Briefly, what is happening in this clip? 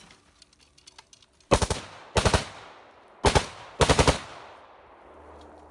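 AKS-74U short-barrelled Kalashnikov (5.45×39mm) firing short automatic bursts, in two groups.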